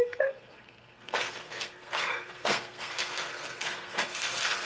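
A man's short whimpering cry at the very start, then, from about one and a half seconds in, continuous crackly rustling with a few sharper crackles, growing louder toward the end.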